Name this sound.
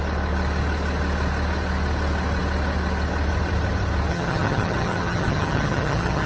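car engine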